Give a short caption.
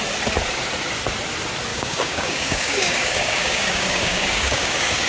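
A stream running steadily, with scattered sharp steps or taps of feet on the stone path.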